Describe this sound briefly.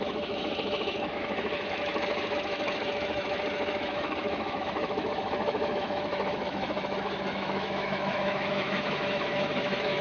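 Massey Ferguson 275 tractor's diesel engine running steadily at low revs, turning a PTO-driven belt pulley and a six-inch centrifugal water pump, with a steady hum over a fast, even machine clatter.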